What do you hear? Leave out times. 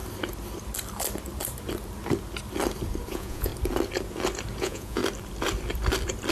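Close-miked chewing of a mouthful of Adjarian khachapuri bread, mouth closed, with many small irregular clicks.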